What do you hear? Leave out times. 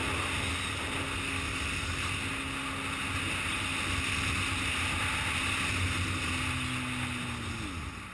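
Suzuki GSX-R sport bike's inline-four engine under way at highway speed, with wind rush on the helmet microphone.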